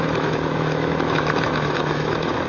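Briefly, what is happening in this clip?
ATV engine running at a fairly steady pitch while the quad rides along a rough dirt trail.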